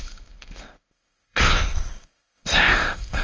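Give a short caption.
Plastic food wrapper crinkling and tearing as a packaged dessert is unwrapped by hand, in three short bursts.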